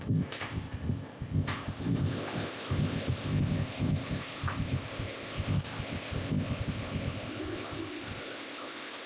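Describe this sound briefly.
Electric fans running: a steady rush of air with a faint motor hum.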